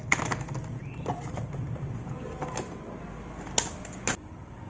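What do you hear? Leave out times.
Clear plastic blister pack of a 4-inch circular saw blade being pried open and the blade handled out of it: irregular sharp plastic clicks and crackles.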